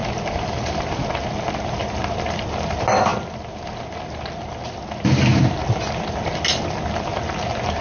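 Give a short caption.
Meatballs in Alfredo sauce simmering and sizzling in a frying pan with a little olive oil: a steady bubbling hiss with scattered small pops.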